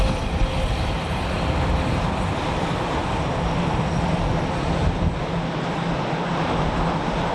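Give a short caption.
Electric-hauled freight train of empty double-deck car-carrier wagons rolling past close by: a steady rumble of wheels on the rails with a low hum running under it.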